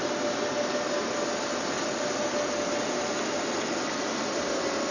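A 1983 Skoda W200H NC horizontal boring mill running under power, giving a steady whirring noise with a constant whine held at one pitch.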